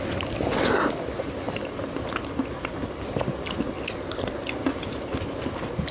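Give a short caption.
Close-miked eating by hand: fingers squishing and mixing rice with dal and vegetable curry on a metal plate, with chewing and lip-smacking. Many small soft clicks.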